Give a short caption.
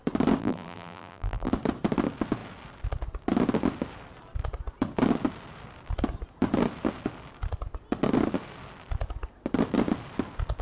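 Starmine fireworks.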